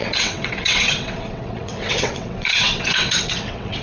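A spoon scraping and clinking against a small cup, about five short strokes, the loudest a little before the end.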